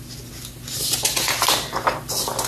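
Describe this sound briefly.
Sheets of printer paper being handled and turned over.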